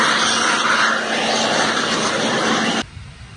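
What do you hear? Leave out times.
Home-built gas turbine, made from a truck turbocharger, running on a jet-powered motorbike as it rides by: a loud rushing jet noise that builds as the bike approaches. Later its turbine whine falls steadily in pitch as the engine spools down.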